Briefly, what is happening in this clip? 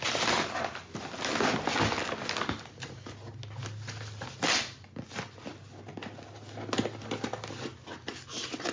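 Crumpled brown kraft packing paper crinkling and rustling as it is handled and pulled out of a cardboard shipping box, in irregular bursts with a few sharper cracks.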